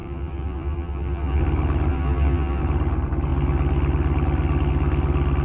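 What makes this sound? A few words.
car engine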